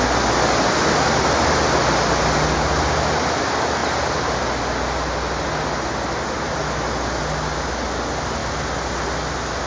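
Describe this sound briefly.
Sightseeing boat's engine drone with water rushing along the hull, heard on deck.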